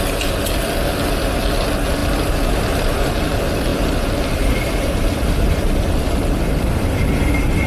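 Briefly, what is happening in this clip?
Steady rush of wind on the microphone and rolling tyre noise from a bicycle ride.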